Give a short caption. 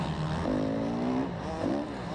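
Motocross bike engine, heard from the rider's helmet, revving up and dropping back again and again as the rider accelerates, shifts and rolls off through the track's turns and jumps.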